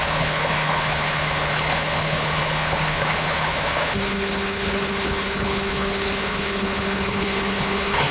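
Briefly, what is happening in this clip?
Heavy diesel engines of a mobile crane and semi-trucks running steadily with a low hum, the pitch changing abruptly several times.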